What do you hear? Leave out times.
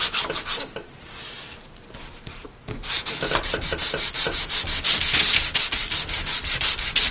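Sandpaper on a sanding block rubbed in quick back-and-forth strokes over the thin wooden horizontal stabilizer of a hand-launch glider, tapering it toward paper thin.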